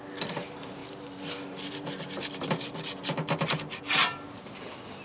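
Perforated metal pizza peel scraping and jiggling on the stone deck of a wood-fired Ooni Pro oven as a pizza is launched: a run of quick rubbing scrapes, loudest about three and a half seconds in.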